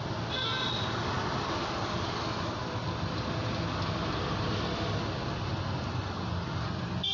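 City road traffic: motorcycles and cars passing with engines running. A vehicle horn sounds near the end.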